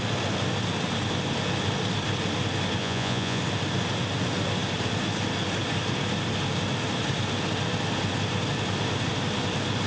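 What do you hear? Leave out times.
Steady roar of a glassblowing workshop's furnaces and air blowers.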